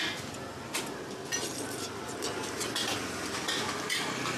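Utensils clinking against dishes in short, sharp clicks, about one every half second, over steady background noise.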